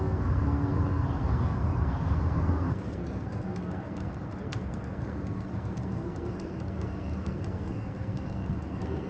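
Outdoor background noise with a low rumble, then, about two and a half seconds in, typing on a laptop keyboard: irregular light key clicks over a quiet room with a faint steady hum.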